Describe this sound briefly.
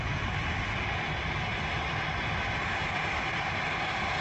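Jet airliner's turbofan engines at taxi power, a steady rumble with a high whine.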